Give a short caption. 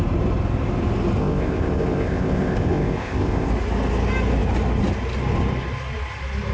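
Traffic and road noise heard from an open rickshaw riding along a city road.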